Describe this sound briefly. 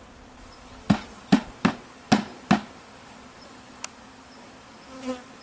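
A mass of honey bees buzzing steadily, just dumped from a bee vacuum into an open hive box.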